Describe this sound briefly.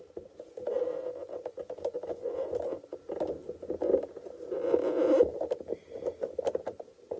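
Irregular knocks, scrapes and rumbling from a phone camera being handled and moved, with no stitching rhythm from the longarm machine.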